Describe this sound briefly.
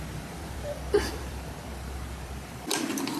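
A few sharp clicks and light knocks, among them a wall light switch being pressed.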